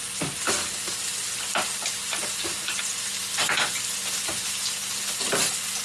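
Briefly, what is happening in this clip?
Chicken searing in a skillet, frying with a steady sizzle.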